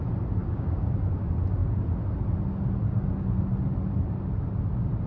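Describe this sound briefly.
Steady low rumble of a car driving through a road tunnel, heard from inside the cabin: tyre and engine noise at a constant cruising speed.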